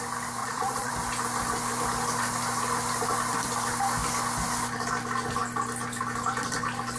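Steady low hum under a rushing hiss, with a few faint clicks.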